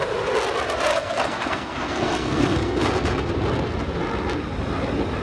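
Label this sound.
fighter jet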